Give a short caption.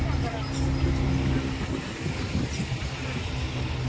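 A motor vehicle engine idling steadily, with faint voices in the background.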